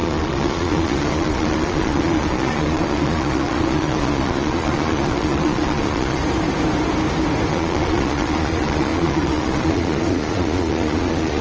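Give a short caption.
Steady, loud drone of a C-130 Hercules's four turboprop engines heard from inside the cargo hold, mixed with air rushing in through the open jump door. A steady low hum sits over a constant rushing noise.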